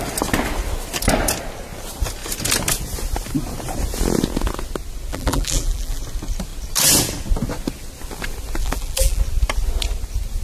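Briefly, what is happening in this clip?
Shotgun and shells being handled close to the microphone while being loaded and readied.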